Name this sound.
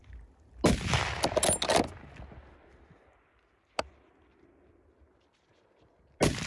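rifle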